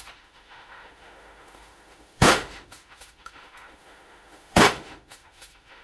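Shotgun fired twice, about two and a half seconds apart, with the ringing tail of a previous shot at the very start. A few faint clicks and knocks follow each shot.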